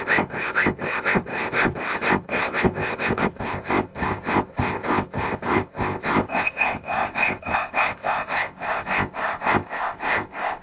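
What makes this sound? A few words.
hacksaw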